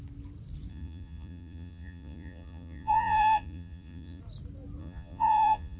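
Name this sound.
monkey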